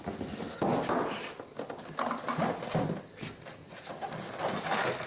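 Unpacking noise from a polystyrene foam box holding a toy quadcopter: irregular knocks, clicks and rustles from hands working at the packaging, the loudest two sharp knocks about a second in.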